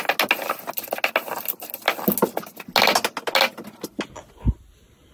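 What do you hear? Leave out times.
Wooden spoon stirring a thick, chunky oat and banana cookie dough in a plastic mixing bowl: quick rapid clicks and scrapes as the spoon works the oats and knocks the bowl's sides.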